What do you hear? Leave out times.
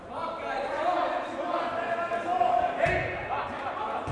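Echoing gym sounds of live basketball play: players and spectators calling out and shouting, with a basketball being dribbled and occasional knocks on the hardwood floor.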